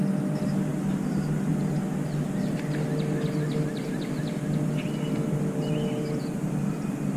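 Steady low motor hum with a constant pitch. Short high bird chirps come in about two and a half seconds in and recur for a few seconds.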